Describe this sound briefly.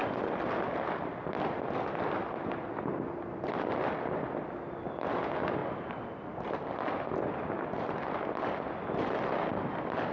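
Many fireworks and firecrackers going off at once, a continuous dense crackle of overlapping bangs and pops with no let-up.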